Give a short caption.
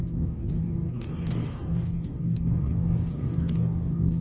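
Lock pick working the pins inside a small Lockwood padlock's cylinder under a tension wrench, making light, irregular metallic ticks and brief scrapes over a steady low hum.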